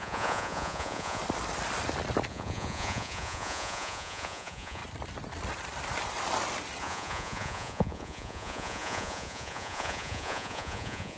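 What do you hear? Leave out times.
Skis sliding and scraping over packed snow on a downhill run, rising and falling in repeated swells, with wind rushing over the microphone. A few sharp clicks stand out.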